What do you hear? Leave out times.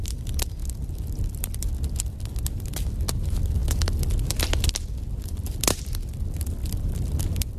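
Fire crackling, with dense irregular pops and snaps over a steady low rumble.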